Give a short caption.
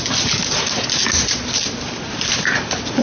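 Two small dogs play-fighting on a hard floor: quiet, irregular clicking and scratching of claws scrabbling and scuffling on the floor as they wrestle.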